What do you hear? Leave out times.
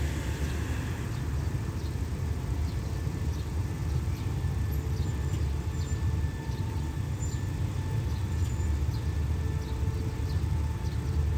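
Diesel locomotive approaching at low speed, its engine rumble and whine slowly growing louder.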